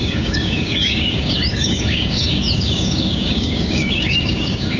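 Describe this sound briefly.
A dense chorus of small birds chirping, many short calls overlapping, over a low steady background rumble.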